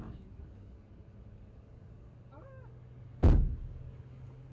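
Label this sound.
traffic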